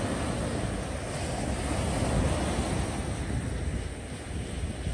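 Outdoor seaside ambience: wind buffeting the microphone with a rumble over the wash of sea waves.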